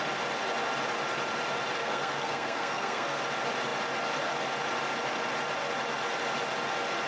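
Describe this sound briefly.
Metal lathe running steadily while a carbide insert turns a 4140 steel shaft: a constant machine noise with a steady whine running through it.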